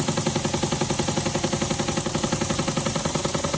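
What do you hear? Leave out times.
Small spark-plug model engine running on compressed air, its rotary valve exhausting in a rapid, even beat with a light mechanical clatter, running steadily.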